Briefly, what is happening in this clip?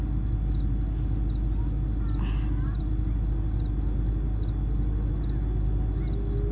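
Steady low outdoor background rumble that does not change, with faint, evenly spaced high ticks over it.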